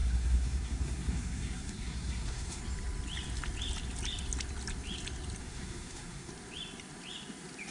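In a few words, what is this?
rumble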